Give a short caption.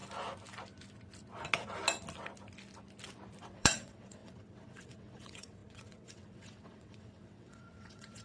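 Metal spoon stirring sliced raw beef in a ceramic bowl, clinking and scraping against the bowl.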